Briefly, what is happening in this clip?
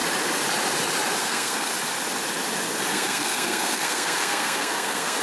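Small waves breaking and washing up onto a sandy shore.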